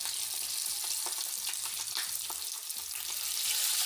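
Pork mesentery pieces (chicharong bulaklak) deep-frying in hot oil in a pan: a steady sizzle with scattered crackling pops, one louder pop about two seconds in. The sizzle grows much louder near the end as more pieces go into the oil.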